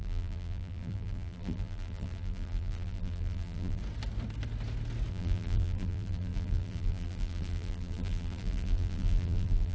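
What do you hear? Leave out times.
A vehicle driving on a highway in rain: a steady low rumble of road and engine noise, with the hiss and patter of rain over it.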